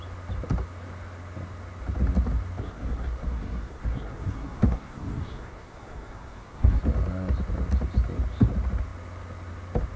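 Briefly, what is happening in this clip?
Computer keyboard typing: irregular key clicks that come in bursts, over a steady low hum.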